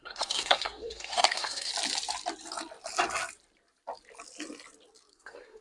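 Water poured from a plastic bucket, splashing onto a woven charpai cot and the wet ground. There is one long pour over the first three seconds or so, then lighter, scattered splashes.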